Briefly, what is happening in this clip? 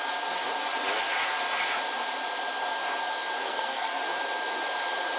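Electric blow dryer running steadily, an even rush of air with a thin high whine held throughout.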